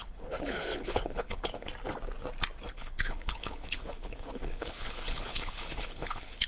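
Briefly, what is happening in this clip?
Close-miked eating of boiled crustaceans: shells cracking and crunching as they are peeled by hand and bitten, with chewing between, in a string of short, sharp crackles.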